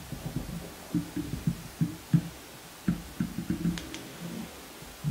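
Handling noise as hands work tying thread on a fly in a vise: irregular soft low thumps and rustles, with a few faint clicks about three and a half seconds in.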